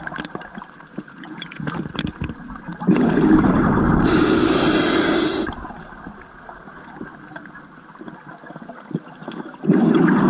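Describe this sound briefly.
A scuba diver breathing through a regulator underwater.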